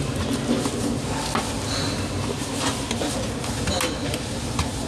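Clicks and snaps of the Samsung Galaxy Tab A 10.1's case clips being pried apart with a plastic opening card worked along the edge seam. There are two sharp snaps, about one and a half seconds in and about four seconds in, and softer clicks and scraping between them.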